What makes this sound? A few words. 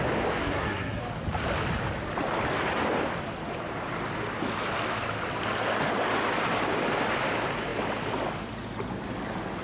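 waves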